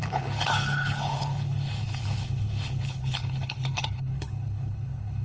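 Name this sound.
water bottle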